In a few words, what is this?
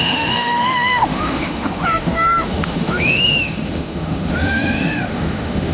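children's voices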